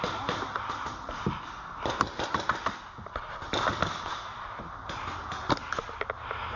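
Magazine-fed paintball markers firing, with irregular sharp pops and now and then a quick string of shots.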